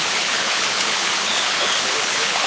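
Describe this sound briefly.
A steady hiss of outdoor background noise.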